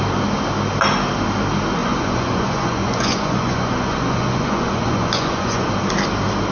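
Metal spoon clinking and scraping against a glass mixing bowl as shredded cabbage is stirred: one sharp clink about half a second in, then lighter scattered ticks. A steady low hum runs underneath.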